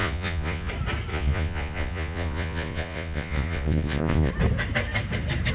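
Small steam tank locomotive pulling away, its exhaust chuffing in a quick, even beat of about four to five a second, with a louder swell of noise about three and a half seconds in.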